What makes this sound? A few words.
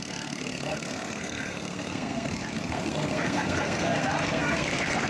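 boat engine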